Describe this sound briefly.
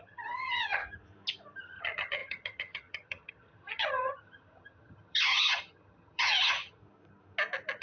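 Indian ringneck parakeet calling.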